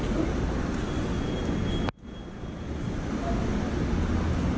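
Steady city street traffic noise with a low rumble, cutting out abruptly about two seconds in and slowly building back up.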